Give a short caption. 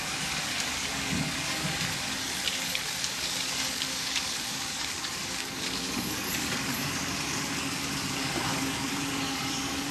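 Side-loading garbage truck's diesel engine running at low revs as the truck stops and moves along the street, with several short air-brake hisses and knocks.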